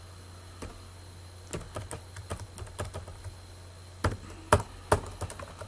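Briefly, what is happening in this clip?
Computer keyboard being typed on: a run of quick key clicks.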